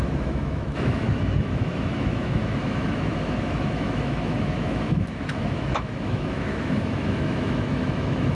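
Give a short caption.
Car engine and tyre noise heard from inside the cabin while driving slowly: a steady low hum, with three brief hissing rushes spread through it.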